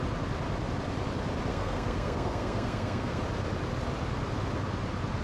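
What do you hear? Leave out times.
Narrow motorboat's engine running steadily as the boat travels along the underground river, with the rush of water and air.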